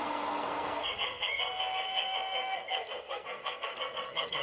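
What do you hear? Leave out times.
Radio-controlled model truck running steadily.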